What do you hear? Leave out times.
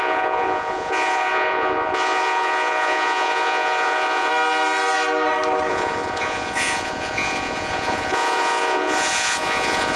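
Multi-chime train air horn sounding a chord in a string of long, loud blasts.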